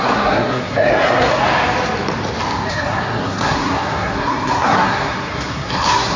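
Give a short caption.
A rubber ball being hit in a one-wall handball rally.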